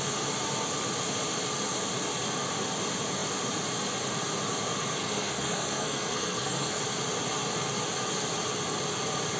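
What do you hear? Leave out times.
Sawmill saw running and cutting through a mahogany log.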